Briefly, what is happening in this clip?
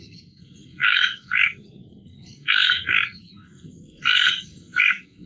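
Toco toucan calling.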